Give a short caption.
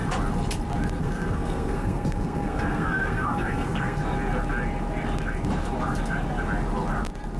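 Passenger train running at speed, heard from inside the carriage: a steady low rumble of wheels on rail with a constant whine and a few sharp clicks. Faint passenger voices sit underneath.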